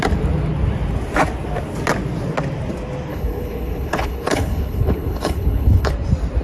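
Old-school Dominion skateboard rolling on rough concrete, its wheels giving a steady low rumble, with several sharp clacks from the board. The loudest clacks come about four seconds in.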